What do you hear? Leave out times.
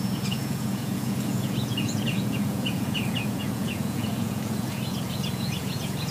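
Small birds chirping in short, quick notes over a steady low mechanical hum.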